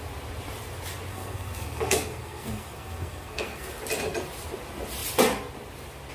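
A few hard plastic knocks and clicks as a stand foot is handled and fitted against the back of a Samsung 65-inch UHD TV, the loudest about five seconds in, over a steady low hum.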